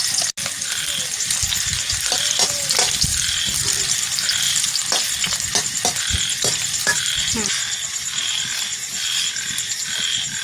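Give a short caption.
Sliced onions sizzling as they fry in hot oil in a steel kadai, with a metal ladle clinking and scraping against the pan as they are stirred.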